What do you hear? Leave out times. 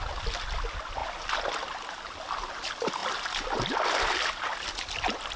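Shallow rocky stream trickling, with the splashes of bare feet wading through the water every so often.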